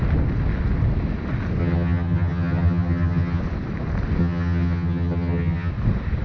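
Wind buffeting the microphone of a mountain biker riding a dirt trail, a steady low rush with tyre noise and light scattered clicks and rattles from the bike.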